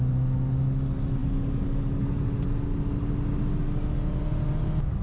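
Car engine heard from inside the cabin on a track lap, pulling steadily in third gear with its note slowly rising over road and tyre rumble. The note changes near the end as the engine eases off.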